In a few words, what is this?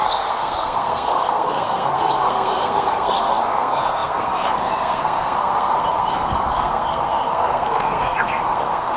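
songbird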